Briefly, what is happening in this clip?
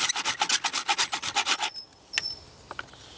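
A large knife blade scraping and shaving bark off a green forked stick, in runs of rapid, rhythmic strokes with short pauses between them.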